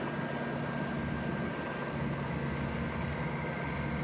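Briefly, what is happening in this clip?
Diesel engines of crawler bulldozers working dirt, running steadily.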